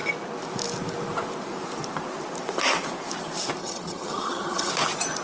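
Kitchen knife cutting the root ends off thick white elf mushroom stems on a plastic cutting board: two sharp knocks of the blade striking the board, about three seconds in and near the end, with faint handling sounds between.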